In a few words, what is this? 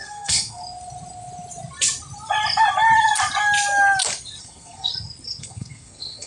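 rooster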